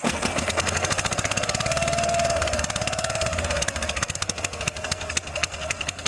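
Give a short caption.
Small engine of an old hay tractor running.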